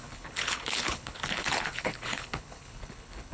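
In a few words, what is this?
packaging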